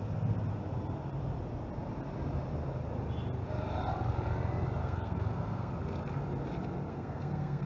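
Steady low rumble of road traffic, an engine-like drone that holds level throughout, with some fainter higher sounds a little before the middle.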